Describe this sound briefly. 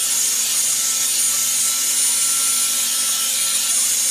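Revlon One-Step hair dryer and volumizer running steadily on its low heat setting: an even rush of air with a faint high whine.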